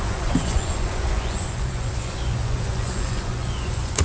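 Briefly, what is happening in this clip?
Honeybees humming steadily over an open hive box; this colony is queenless.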